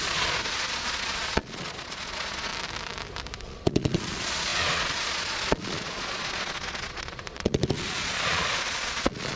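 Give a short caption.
Hammer & Anvil 'Rock On' 24-shot firework cake firing.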